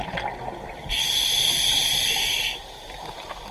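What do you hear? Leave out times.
Scuba diver breathing through a regulator underwater.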